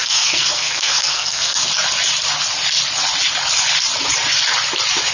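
Chopped onion, green chilli and ginger-garlic paste sizzling and crackling in hot oil in a kadhai, stirred with a spoon; a low, steady sizzle.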